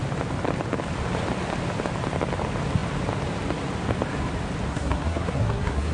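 Heavy rain falling, a dense patter of drops over a steady hiss, with a low rumble underneath that swells near the end.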